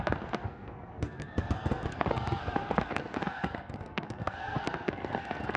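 Fireworks display bursting overhead: a dense run of bangs and crackles with a few thin whistles.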